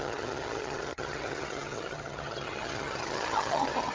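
Chainsaw engine running steadily with a rapid low pulsing. A voice cries out briefly near the end.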